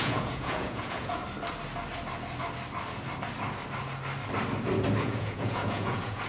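Rottweiler panting, mouth open and tongue out, over a steady low hum.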